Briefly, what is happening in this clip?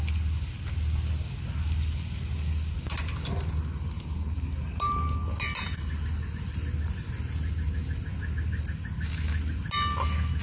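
Grilled tilapia sizzling as hot scallion oil is poured over it, over a steady low rumble.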